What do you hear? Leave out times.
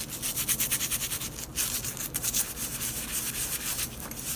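Toothbrush bristles scrubbing a brass loom jack coated with Bar Keeper's Friend cleanser, in quick circular strokes, to scour off tarnish and built-up grime. The brisk scratching runs on with a few brief pauses.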